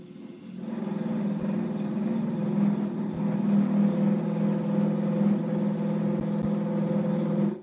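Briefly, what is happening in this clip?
A square carbide cutter cutting into the face of a wooden blank spinning on a wood lathe.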